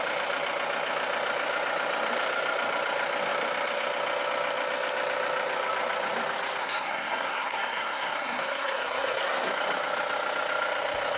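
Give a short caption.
Safari jeep's engine running steadily as the vehicle crawls along a rough dirt track.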